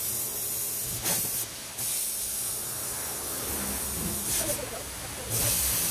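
Pressure washer jet spraying water in a continuous hiss, turning harsher briefly about one and a half seconds in and again about four and a half seconds in, over a steady low machine hum.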